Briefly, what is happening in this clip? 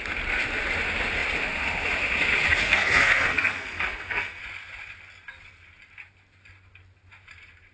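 Steel lattice radio tower collapsing onto frozen ground after demolition: a long, loud crash of falling and twisting steel with many sharp metal impacts.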